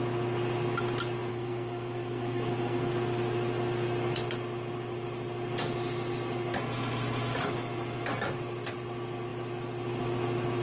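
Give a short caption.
Small injection moulding machine humming steadily with a low, even drone.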